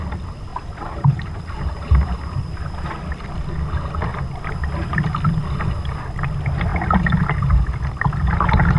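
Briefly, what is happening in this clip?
Kayak paddling on calm water: paddle blades dipping and swishing, with water dripping and a few light knocks on the Perception Pescador 12's hull.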